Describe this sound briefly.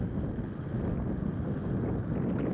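Wind buffeting the microphone over a steady low rumble.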